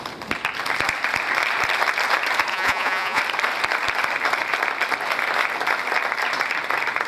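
Theatre audience applauding. The clapping builds up about half a second in and then holds steady.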